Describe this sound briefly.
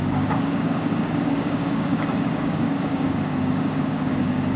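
JCB 3DX backhoe loader's diesel engine running steadily under hydraulic load while the backhoe arm digs and swings soil. Its pitch wavers slightly now and then.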